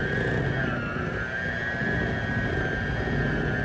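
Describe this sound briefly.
Hamilton Beach electric hand mixer running steadily with its beaters in pancake batter: a high motor whine whose pitch dips slightly a few times.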